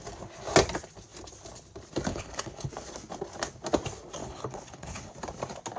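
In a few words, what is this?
plastic packaging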